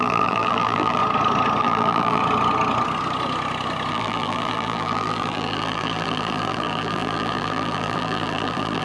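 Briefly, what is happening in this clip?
Tractor's diesel engine running steadily, driving a long flat belt that turns a borewell pump's pulley head while it pumps water, with a steady high whine throughout.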